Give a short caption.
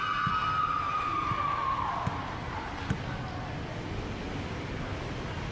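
Crowd and pool noise during a water polo game.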